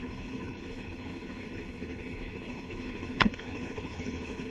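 A helicopter's engine and rotor droning steadily, with a single sharp click about three and a half seconds in.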